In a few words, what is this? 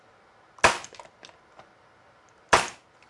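pneumatic stapler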